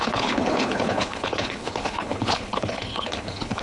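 A horse's hooves beating quickly on dry ground, several hoofbeats a second, loudest at the start and fading as the horse moves away.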